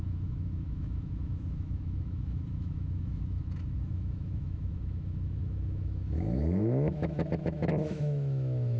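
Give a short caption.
Car engine idling steadily close by.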